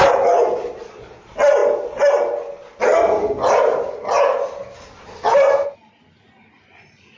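Bullmastiffs barking: about seven loud barks, spaced irregularly, that stop about five and a half seconds in.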